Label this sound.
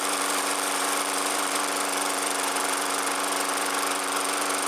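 lawn mower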